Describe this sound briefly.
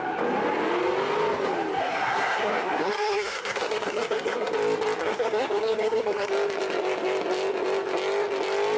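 Car engine revved hard and held at high revs, its pitch swooping up and down, with the tires squealing as the car spins donuts in its own tire smoke.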